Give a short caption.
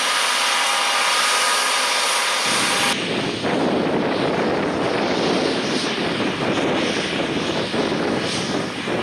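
John Deere 6215R tractors working in the field.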